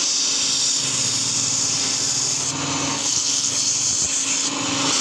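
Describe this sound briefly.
Electric bench grinder-buffer running with its wheels spinning while knife blades are ground and polished against them. A steady motor hum sits under a hiss from the blade on the wheel, which grows and fades as the blade is pressed on and lifted off.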